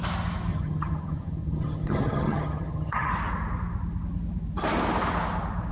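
A few dull thumps and one sharp click about three seconds in, over a steady low hum.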